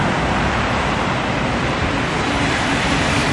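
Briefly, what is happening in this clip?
Steady road traffic noise from cars driving through a sunken road underpass.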